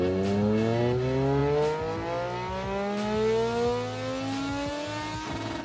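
Sport motorcycle engine on a chassis dynamometer, pulling at full throttle through one gear. Its note rises steadily for about five and a half seconds, then drops away near the end as the run finishes.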